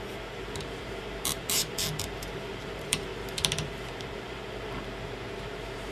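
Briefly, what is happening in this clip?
Handling noise of hands working with wires and plastic printer parts.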